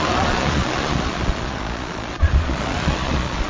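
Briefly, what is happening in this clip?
Small waves breaking and washing across a shallow coral reef flat at low tide.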